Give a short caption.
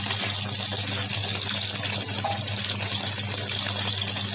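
Fish frying in hot oil: a steady sizzle with fine crackling throughout.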